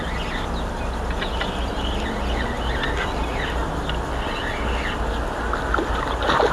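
Steady low rumble and hiss of outdoor background noise, with a few faint clicks near the end as the spinning rod and reel are handled and cast.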